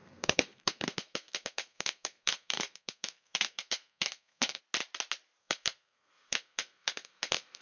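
Small category 1 crackling fireworks going off in a rapid, irregular string of sharp cracks and pops, dozens of them, with a brief lull about six seconds in.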